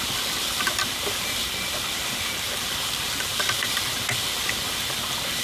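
A few light clicks and taps as a PVC pipe is handled and set against a wooden frame, the sharpest click about two-thirds of the way through, over a steady outdoor hiss.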